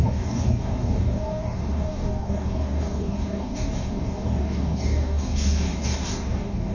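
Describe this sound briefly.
Intercity passenger train running at speed, heard from inside the carriage.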